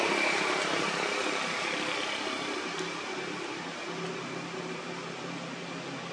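Motor vehicle running in the background: a steady rushing noise with a low hum, slowly fading.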